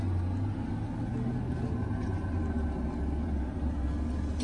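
A loud, steady low engine-like rumble, with a short clink near the end.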